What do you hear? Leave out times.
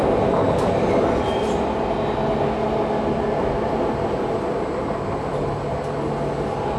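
Alstom Citadis 302 low-floor tram running along the track, heard from inside the passenger saloon: a steady rolling noise of wheels on rail with faint tones that glide up and down in pitch.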